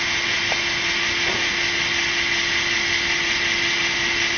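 WORX WX240 mini electric screwdriver running free with no load, a steady whir with one even tone, its bit spinning at about 320 rpm.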